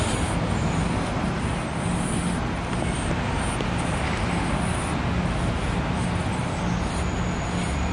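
Steady low mechanical hum of background noise, with no clear chewing or crunching standing out.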